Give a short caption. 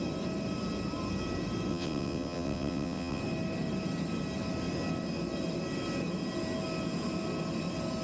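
Steady, loud whine and rumble of a parked airliner's turbine running on the apron, with several high whining tones held constant over a roaring hiss.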